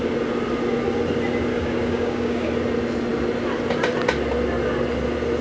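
Steady electric motor hum, even and unchanging, with two light clicks a fraction of a second apart about halfway through.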